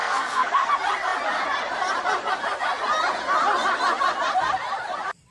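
Laughter from many voices at once, dense and continuous, cutting off suddenly about five seconds in.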